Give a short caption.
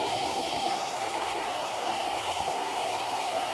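Two brief clicks.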